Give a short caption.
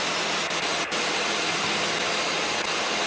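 Steady in-flight cockpit noise of a Czech Sport Aircraft SportCruiser (PS-28) light sport plane, engine and airflow blended into an even hiss.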